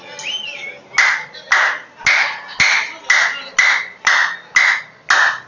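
A single person's hands clapping close by: nine sharp claps in a steady rhythm, about two a second.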